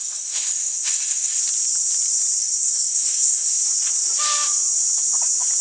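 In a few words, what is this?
chicken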